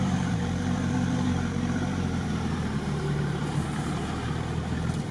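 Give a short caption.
Off-road 4x4's engine running under load as it wades through a deep ford.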